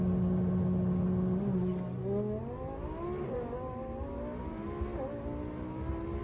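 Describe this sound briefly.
Twin-turbo Lamborghini's engine, about 1,100 hp, heard from inside the cabin. It revs up and holds steady on launch control.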